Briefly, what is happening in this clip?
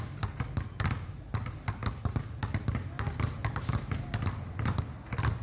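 A basketball dribbled low and fast on a concrete court.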